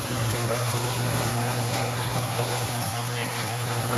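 Busy hibachi-restaurant dining-room ambience: a steady low hum under indistinct chatter from the surrounding tables.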